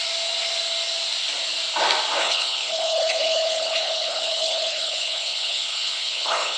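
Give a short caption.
Outdoor ambience: a steady high hiss.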